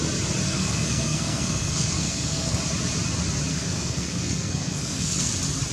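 Steady wind rumble buffeting the microphone, a loud low roar with a hiss over it, cutting off suddenly at the very end.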